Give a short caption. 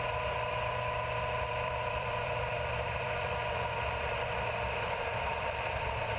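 Honda CBR1000RR Fireblade's inline-four engine running at a steady cruise, with wind and tyre noise.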